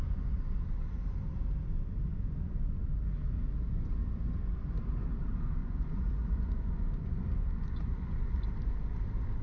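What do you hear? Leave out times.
Street traffic: cars passing over a steady low rumble.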